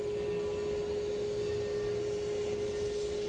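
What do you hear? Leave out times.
Santa Fe 2926 steam locomotive hissing steam, with a single steady tone sounding throughout.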